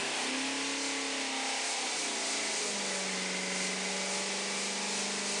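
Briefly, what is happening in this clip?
Pontiac 400 V8 bored and stroked to 468 cubic inches, running loud at high rpm on an engine dyno.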